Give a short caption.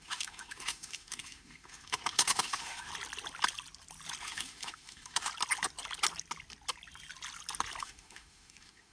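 Catfish thrashing at the surface of the shallow pond edge while feeding, splashing and sloshing the water.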